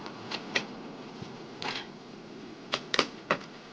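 Retaining clips of a Huawei MateBook D 14's bottom cover snapping free as the cover is pried along its edge with a plastic pick and lifted off: about seven sharp clicks, several close together about three seconds in.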